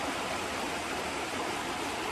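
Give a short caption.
Small stream flowing steadily: an even, continuous rush of water.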